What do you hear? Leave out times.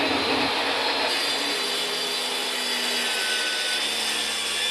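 Festool TS55 plunge-cut circular saw, mounted under a table, running and cross-cutting a clamped wooden board as it slides through.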